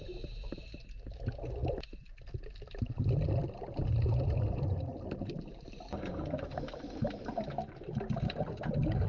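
Scuba regulator breathing heard underwater: exhaled bubbles gurgle out in low, rumbling bursts a few seconds apart, with quieter pauses between breaths and a scatter of sharp clicks throughout.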